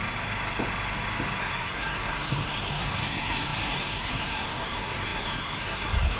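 Printed fabric and scissors being handled on a table: a few faint knocks and rustles, a low thump near the end and a sharp click just before it ends, over a steady low hum.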